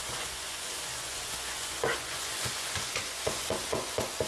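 Ground beef, onion and garlic sizzling as they brown in a skillet. From about two seconds in, a stirring utensil clicks and scrapes against the pan, about four times a second.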